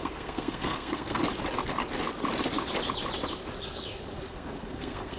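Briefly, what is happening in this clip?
Bicycle riding along a path.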